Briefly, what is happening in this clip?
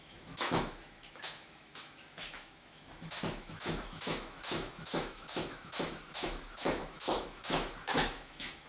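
Skipping rope slapping the floor as it is turned, sharp clicks: a few scattered strikes.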